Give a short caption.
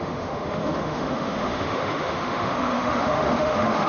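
Jet engines of a twin-engine wide-body airliner on approach, their noise growing steadily louder as it nears.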